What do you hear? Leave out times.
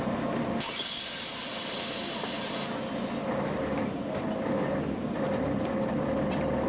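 Interior of a 1996 Scania CN113ALB articulated city bus on the move: the engine and driveline run with a steady whine.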